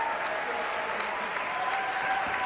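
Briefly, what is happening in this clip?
Concert-hall audience applauding steadily after a performance.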